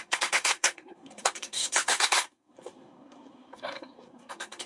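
Cordless impact driver driving a screw into pine boards at low trigger speed: a rapid clicking, about ten clicks a second, in short bursts with brief pauses.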